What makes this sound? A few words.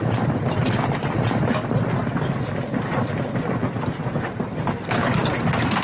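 horse hooves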